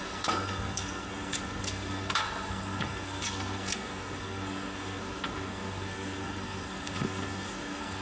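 Vertical injection molding machine cycling: a steady low mechanical hum with a string of sharp clicks and clunks as the mold opens, the rotary table turns and the mold closes again. The loudest clicks come about half a second and two seconds in.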